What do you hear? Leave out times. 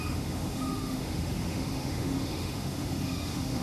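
Hidromek HMK 500LC excavator's diesel engine running steadily as it digs rock.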